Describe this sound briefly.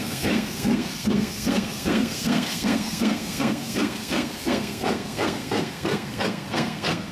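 Steam locomotive, LMS Black Five 44871, first hissing steam steadily and loudly.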